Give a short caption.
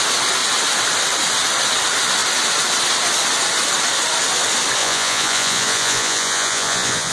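Steady rushing of water running into a koi pond, like a small waterfall or pond filter outflow.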